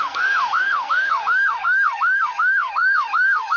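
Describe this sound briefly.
UK emergency vehicle siren, after a stretch of steady rushing wind and road noise: it sounds two slow rise-and-fall wails.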